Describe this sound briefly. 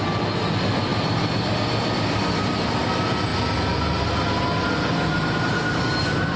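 NSW 82 class diesel-electric locomotive 8253 running as it draws slowly past, hauling a failed BHP train.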